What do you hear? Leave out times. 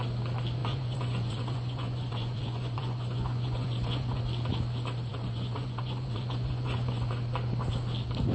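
A sleeping, dreaming Wheaten Terrier's paws twitching, her claws tapping lightly and irregularly against a baseboard and carpet like typing, over a steady low hum.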